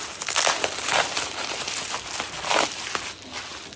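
Clear plastic wrapping crinkling irregularly as hands handle and unwrap it, with a few louder crackles.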